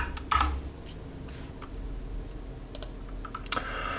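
Typing on a computer keyboard: a few keystrokes in the first half-second, then a quiet stretch with a few faint key clicks near the end.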